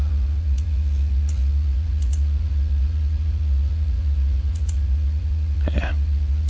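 Computer mouse clicks, a handful of sharp single and paired clicks spread out, over a steady low electrical hum.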